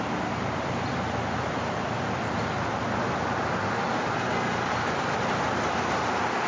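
Street traffic: steady road noise, with a motor vehicle approaching and growing louder over the last few seconds as it passes close.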